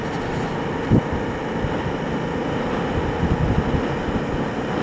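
Motorcycle riding along at a steady speed: wind rushing over the microphone over a steady engine hum, with one short knock about a second in.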